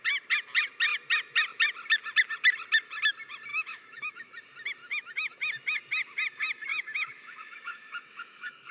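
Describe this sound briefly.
Birds chirping now and then over outdoor background noise. After a sudden cut to a moment of silence, a long run of rapid, evenly repeated high-pitched calls follows.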